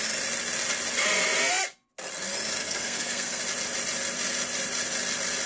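Philips ProBlend 4 blender motor running bare in its base, a loud whir with a high whine, its shaft freed with WD-40 and spinning normally. About two seconds in the whine drops in pitch, the motor cuts out, and it starts again at once.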